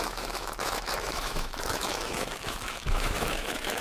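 Clear plastic bag crinkling and crackling as gloved hands knead it, working varnish into the hemp rope inside. There is a brief low thump about three seconds in.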